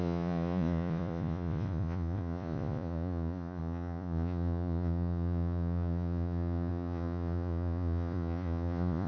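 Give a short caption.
VW Gol G3 engine heard from inside the cabin as the car pulls away.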